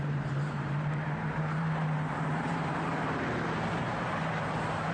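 A car engine running steadily with a low, even hum, cutting in abruptly at the start.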